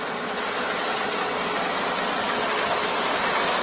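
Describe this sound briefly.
Kubota ER470 four-row combine harvester's diesel engine and harvesting gear running under load while cutting rice, growing steadily louder as the machine comes closer.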